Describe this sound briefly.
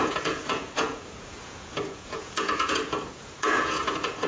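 Screwdriver and small steel parts of a pressed-steel toy tow truck's boom clinking and scraping as they are worked loose, with the hook chain rattling.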